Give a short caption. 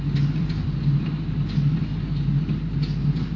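Tractor engine running steadily while baling hay, a constant low drone with faint, irregular ticks over it.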